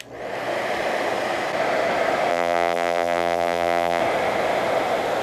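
Handheld hair dryer switched on with a click a fraction of a second in, then blowing steadily through a plastic spiral diffuser tube attachment.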